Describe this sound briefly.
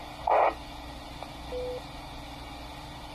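Speech received over VHF and heard through the QYT KT-WP12 radio's speaker, thin and narrow-band like a two-way radio.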